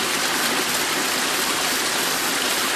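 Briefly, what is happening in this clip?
Stream water rushing steadily over rocks.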